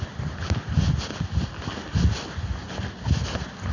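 Bare feet walking on grass: soft, irregular footfalls, with two sharper clicks.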